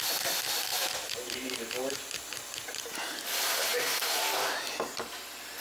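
Butane soldering gun being worked at a wire joint: a quick run of small sharp clicks for the first few seconds, then a soft steady hiss from about halfway through.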